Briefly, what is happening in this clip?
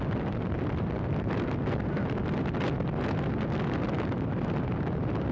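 Wind buffeting the microphone while riding a 2017 Triumph Bonneville T120, with its 1200 cc parallel-twin engine running underneath.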